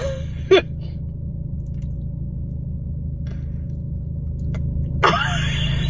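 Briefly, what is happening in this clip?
Steady low hum of an idling car engine, heard from inside the cabin.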